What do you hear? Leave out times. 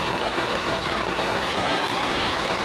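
Heavy rain pouring onto the tent fabric, heard from inside as a steady, dense hiss.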